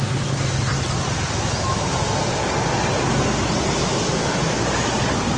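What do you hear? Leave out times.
Steady outdoor background noise: a low rumble under an even hiss.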